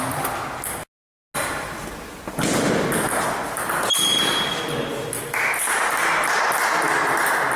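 Table tennis ball ticking back and forth off bats and table in a rally. The sound cuts out completely for about half a second, half a second in.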